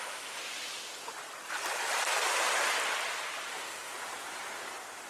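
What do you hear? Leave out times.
Small waves washing onto a sandy beach.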